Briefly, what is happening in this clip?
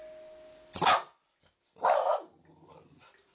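A doorbell chimes.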